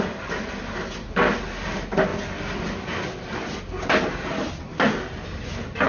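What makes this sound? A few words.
knock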